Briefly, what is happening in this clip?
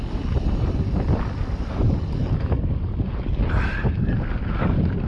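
Wind buffeting the microphone of a mountain bike's on-board camera, with the low rumble and clatter of the bike riding fast over rough trail.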